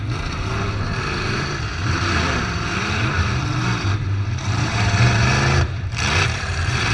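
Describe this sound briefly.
Several demolition derby cars' engines running and revving, their pitch repeatedly rising and falling as they accelerate and back off.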